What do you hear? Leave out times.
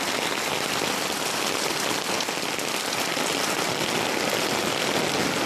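Heavy rain pouring steadily on the ground and roofs.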